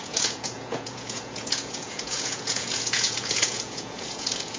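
Crinkling and rustling of a trading-card pack's wrapper being pulled open and handled, in quick irregular crackles that grow busier in the second half.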